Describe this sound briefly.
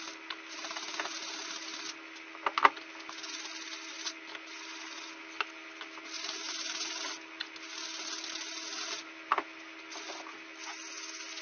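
Sanding block rubbed by hand back and forth over the steel head of a blacksmith's hammer-chisel.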